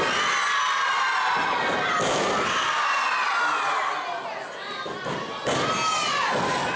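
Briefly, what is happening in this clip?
A small crowd of children shouting and cheering at ringside, with several thuds from wrestlers hitting the ring mat.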